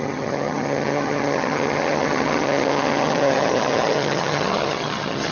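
A minivan's engine running as it drives up close and past, growing louder, then dropping in pitch as it goes by a little past halfway, and fading.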